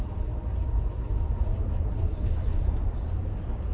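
Volvo B7TL double-decker bus under way, its six-cylinder diesel engine heard from inside the upper deck as a steady low rumble mixed with road noise.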